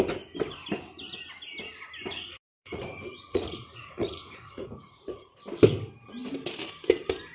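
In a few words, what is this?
football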